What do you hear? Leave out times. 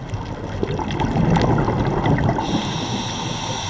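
Scuba diver breathing through a regulator underwater.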